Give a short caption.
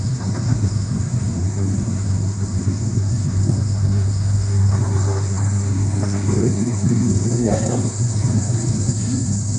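Domestic hens giving a few short clucks now and then.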